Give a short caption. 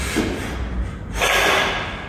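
A lifter's heavy, forceful breathing through a set of double kettlebell jerks.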